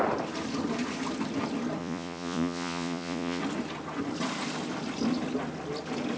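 Water trickling and lapping quietly around the hull of a moored yacht in a lock chamber.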